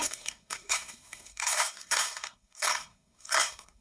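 Plastic Tic Tac box being tapped and shaken over an open hand to dispense mints, the mints rattling inside in about seven short bursts, roughly one every two-thirds of a second.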